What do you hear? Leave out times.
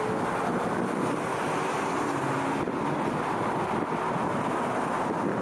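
Steady outdoor noise of road traffic mixed with wind on the microphone, with no distinct events.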